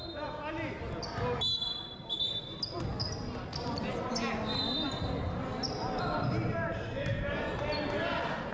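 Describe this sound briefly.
Basketball game sounds in a large echoing gym: a basketball bouncing on the court floor, scattered voices of players and spectators, and short high squeaks of sneakers at times.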